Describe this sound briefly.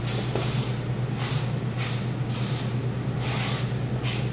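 Steady low machine hum throughout.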